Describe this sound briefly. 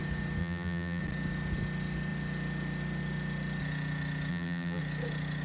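An engine running steadily.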